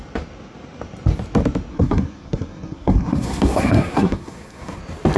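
Six-fold cardboard game board being unfolded and laid flat: irregular knocks, taps and rustles of the folded panels being handled.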